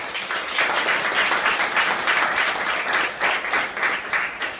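An audience applauding: many hands clapping, starting all at once and thinning out near the end.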